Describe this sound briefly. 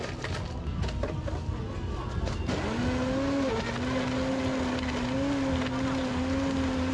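Ice cubes clattering into a plastic blender jar over cut fruit.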